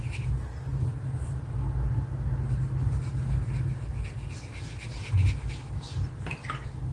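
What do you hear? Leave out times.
Watercolour brush faintly scrubbing and mixing paint on a palette over a low steady hum.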